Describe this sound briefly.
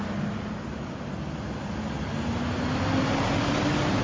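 Fire engines pulling out one after another, the pitch of their truck engines rising as each accelerates away and passes by in a series of loud swells.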